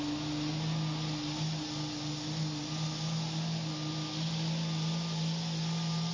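Dodge Ram's Cummins inline-six turbo diesel running flat out under heavy load while pulling a weight-transfer sled, its engine note holding one steady pitch.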